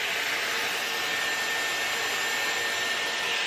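Dyson Airwrap with its small curling barrel blowing hot air while a section of hair is wound round the barrel: a steady rush of air with a thin, high motor whine.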